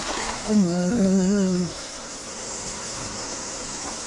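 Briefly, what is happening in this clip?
Hooked brown trout splashing and thrashing at the surface of a shallow river as it is brought to the net, several short sharp splashes over the steady rush of the stream.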